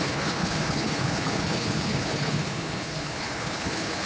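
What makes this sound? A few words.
quadcopter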